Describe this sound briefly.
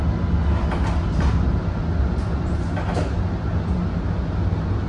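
Cabin sound of an Alstom Citadis X05 light rail tram in motion: a steady low rumble of the wheels on the rails, with a faint motor whine and a few light clicks and knocks.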